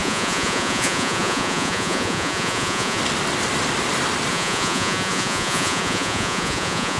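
Steady rain falling, an even wash of noise with a few scattered drop taps, one sharper tap about half a second in.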